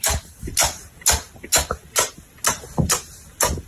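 A row of short, sharp smacking clicks, evenly paced at about two a second, as the paper Tinkerbell cutout gives a kiss to each paper character in turn.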